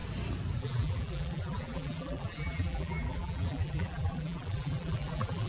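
A bird repeating a short, high call that rises in pitch and then levels off, about once a second, over a low steady rumble.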